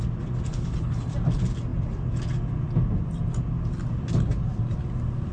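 Shinkansen bullet train running, heard inside the carriage: a steady low rumble with scattered light clicks and knocks. Bright chime-like tones start near the end.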